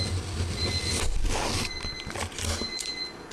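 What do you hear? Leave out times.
Paper label being peeled off a clear plastic storage box.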